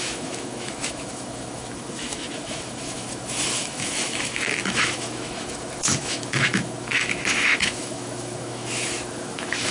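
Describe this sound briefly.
Soft rustling and scraping of hands working crocheted pieces and yarn while sewing them with a yarn needle, over a faint steady hum.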